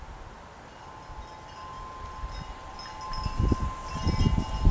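Wind chimes ringing, several long steady tones that swell about two seconds in, while gusts of wind buffet the microphone over the last couple of seconds.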